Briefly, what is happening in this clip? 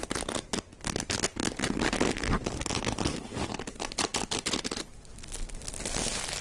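Crusty baguette crust rubbed and scratched with fingers right against the microphones, a dense continuous crackling and scraping.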